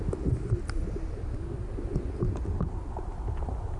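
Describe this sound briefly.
Muffled water sloshing and gurgling around a waterproof action camera held in and just under the surface of a shallow river, with scattered knocks and handling bumps.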